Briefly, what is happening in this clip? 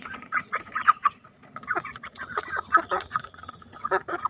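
A small flock of three-month-old Bangkok game chickens feeding: frequent short peeping and clucking calls over many quick taps of beaks pecking grain off paving stones.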